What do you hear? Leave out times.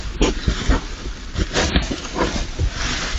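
Badger cubs shuffling and rummaging in dry straw bedding: irregular rustling and crackling of the straw, with short snuffling sounds from the animals.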